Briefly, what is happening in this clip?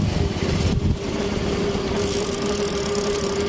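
Motorcycle engine running steadily on the move, with a constant humming tone over the noise.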